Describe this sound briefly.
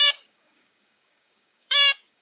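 Zebra finch calling: a string of short beeping calls, about a dozen.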